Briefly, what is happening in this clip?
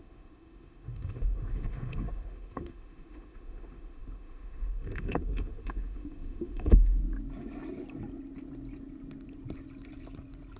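Water in a swimming pool heard from underwater: muffled sloshing, gurgling and bubbles from a swimmer moving close by, over a steady low hum.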